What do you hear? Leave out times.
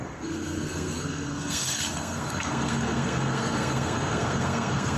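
Scattered metal clinks, taps and handling noise as a square-taper cartridge bottom bracket and its cups are greased and threaded by hand into a bicycle frame's bottom bracket shell, over a steady low hum.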